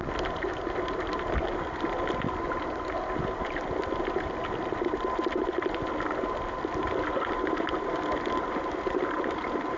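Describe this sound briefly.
Underwater ambience picked up by a submerged camera: a steady muffled water noise with many small crackles and a faint steady high tone.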